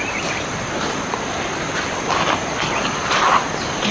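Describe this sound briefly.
Forest ambience: insects trilling on one high, steady note.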